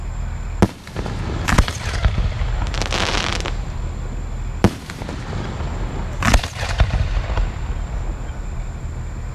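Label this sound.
fireworks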